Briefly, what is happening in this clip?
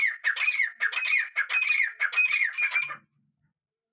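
Grey francolin calling.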